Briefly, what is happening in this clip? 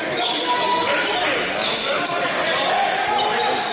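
Basketball game in a large gym: a ball repeatedly bouncing on the hardwood floor, with players and coaches calling out over the play, all carrying in the hall's echo.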